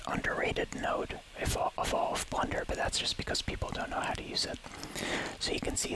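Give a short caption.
Whispered speech: a man talking in a whisper, with sharp hissing consonants throughout.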